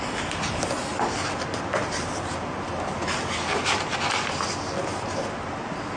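Pages of a large art book being handled and turned by hand: paper rubbing under the fingers, a couple of short paper clicks, then a rustling flurry about halfway through as a page is turned over and smoothed flat.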